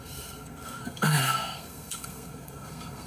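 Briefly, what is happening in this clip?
Close-up eating sounds: faint chewing and mouth noises.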